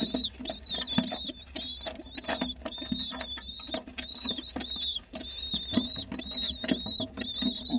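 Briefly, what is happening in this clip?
Pigeon squab begging: a rapid, unbroken run of high, wavering squeaks as it pushes at the parent's beak to be fed, with many short soft knocks mixed in.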